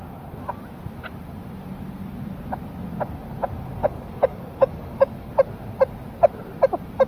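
Chukar partridge calling: a run of short clucking notes, a few faint ones at first, then a steady series of about two or three a second that grows louder and quickens near the end.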